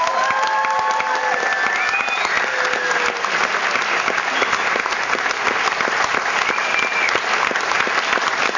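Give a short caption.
Audience applauding steadily right after a stage dance number ends.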